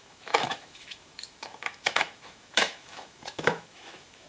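Cap'n Crunch Peanut Butter Crunch puffs crackling in freshly poured milk: a dozen or so irregular sharp crackles and pops.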